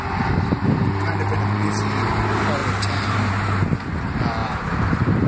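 A motor vehicle engine running nearby with a steady low hum. The hum fades out about three and a half seconds in.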